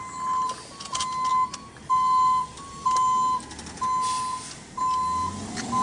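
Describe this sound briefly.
Republic Services Peterbilt 520 CNG front-loader garbage truck with a Cummins Westport L9N natural-gas engine.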